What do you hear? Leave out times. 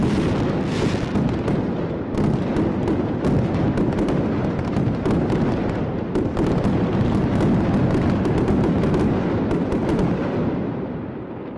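Fireworks barrage: a dense, continuous stream of explosions, reports following each other too fast to count.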